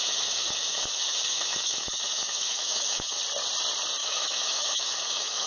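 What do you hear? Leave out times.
Oil and butter sizzling steadily in a steel pot as whole spices, garlic and ginger fry. Later on, a wooden spoon stirring knocks against the pot.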